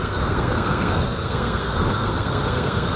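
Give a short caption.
Gas roofing torch burning steadily: a constant, even rushing noise while torch-on felt is bonded to a skylight upstand.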